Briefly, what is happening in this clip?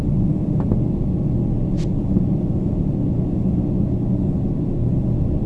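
Domestic cat purring as a steady low rumble while it kneads a fluffy chair cushion, with two faint ticks early on.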